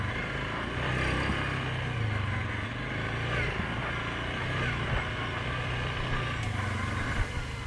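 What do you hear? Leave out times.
A 2019 Suzuki KingQuad 750 ATV's single-cylinder four-stroke engine running steadily while riding along a dirt trail, with a few brief knocks.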